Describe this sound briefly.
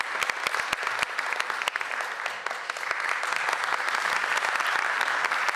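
Concert audience applauding steadily: a dense, even patter of many hands clapping.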